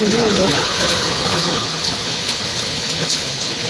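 Mutton cooking in a kadai over a wood fire, giving a faint steady sizzle with a couple of light clicks. A voice is heard briefly near the start.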